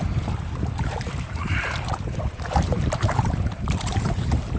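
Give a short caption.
Wind buffeting the microphone in a steady low rumble.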